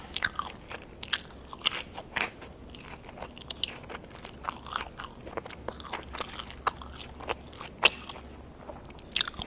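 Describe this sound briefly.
Close-miked eating: biting into and chewing a cheeseburger and fries.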